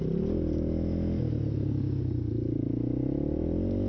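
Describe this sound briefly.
Yamaha Raptor 700 ATV's single-cylinder four-stroke engine running under the rider, its pitch rising and falling as the throttle is opened and closed.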